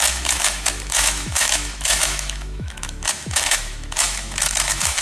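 Stickered CubeLelo Drift 3x3 speed cube being turned rapidly by hand, its plastic layers clacking in fast runs of sharp clicks with brief pauses between. It is new out of the box, turning very fast and a little loose.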